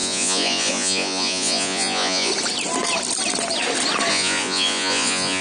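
Birds chirping and calling, many short notes, with scattered sharp light clicks and rustles between them.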